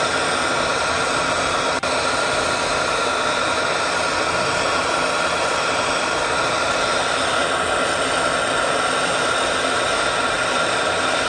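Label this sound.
gas torch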